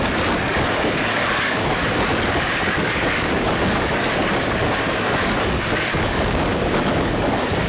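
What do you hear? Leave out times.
Steady wind rushing on the microphone, mixed with surf on the rocks and the drone of a sea-rescue helicopter hovering offshore.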